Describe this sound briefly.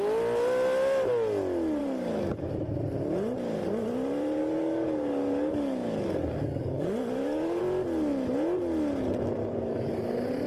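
Demolition derby car's engine, exhausting through two open stacks straight up through the hood, revving hard and backing off again and again as the car is driven.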